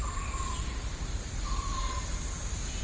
北投區桃源里, Taipei City - Morning in the park
Morning in the park, Sony PCM D50 + Soundman OKM II
台北市 (Taipei City), 中華民國, 22 June 2012